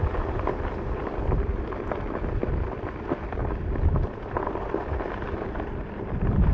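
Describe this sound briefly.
Rumbling road noise of a one-wheeled board ridden over bumpy hard-packed dirt, with heavier jolts now and then and scattered small clicks.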